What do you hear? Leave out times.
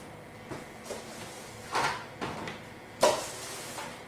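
Irregular sharp knocks and bumps of objects being handled, about six of them.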